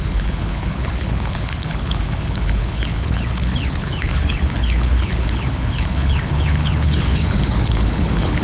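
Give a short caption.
Light rain pattering and dripping in many small ticks, with birds chirping faintly now and then over a low steady rumble.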